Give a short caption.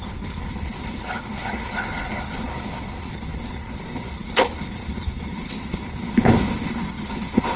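Two shots from a traditional bow. Each is a sharp snap of the string on release.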